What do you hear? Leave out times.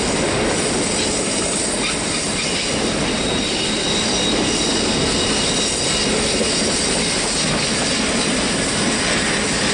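Roadrailer trailers rolling steadily past on their rail bogies, the wheels squealing against the rails as they are forced around a sharp curve, over the rolling rumble of the train.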